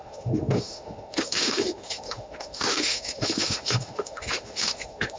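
Trading cards and pack wrapping handled by hand: a quick, irregular run of short crinkles, tearing and rustling as a pack is opened and the cards are gathered.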